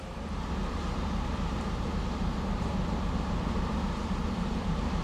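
Diesel engine of a Great Lakes self-unloading freighter passing close by, a deep steady rumble that comes in about half a second in.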